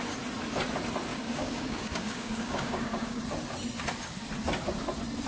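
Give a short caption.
Automatic drip coffee bag packing machine running, a busy mechanical clicking and clattering over a steady hum.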